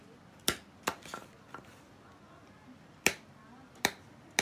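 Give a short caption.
Metal punch being tapped through a leather shadow-puppet sheet on a wooden block.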